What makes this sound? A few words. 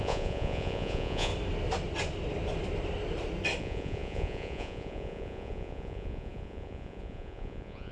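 train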